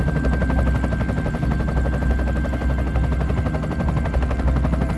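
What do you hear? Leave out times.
Loud heavy machinery running steadily, with a fast, even rattle over a deep rumble and a thin steady whine on top.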